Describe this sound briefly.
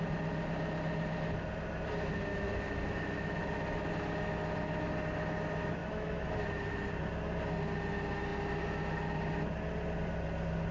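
Kubota tractor engine running steadily.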